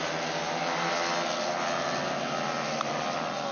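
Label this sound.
motorcycle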